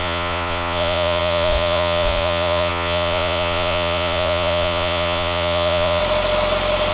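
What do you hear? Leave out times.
Massey Ferguson MF50E backhoe's Perkins diesel engine running steadily.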